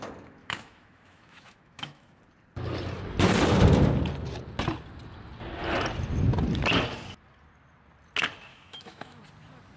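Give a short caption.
BMX bike riding.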